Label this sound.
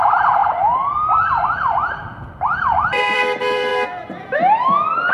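siren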